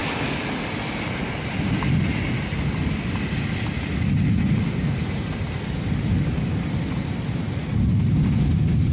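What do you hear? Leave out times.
Steady rain in a thunderstorm.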